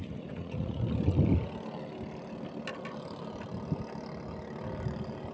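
A motor engine running with a steady hum, with a louder low rumble about half a second in.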